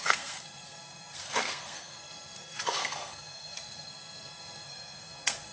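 Three short scrapes about a second and a half apart, then one sharp click near the end: utensils being handled against bowls or dishes during food preparation, over a faint steady hum.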